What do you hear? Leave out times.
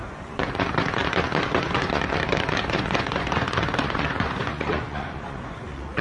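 Fireworks fired from the sides of a skyscraper, a dense run of rapid crackles and bangs.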